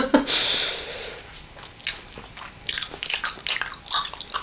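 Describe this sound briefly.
Bubble gum being chewed.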